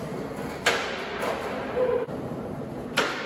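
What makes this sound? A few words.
skateboard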